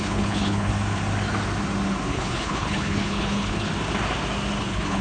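Steady low motor hum with an even noisy background, its pitch holding while its strength rises and falls slightly.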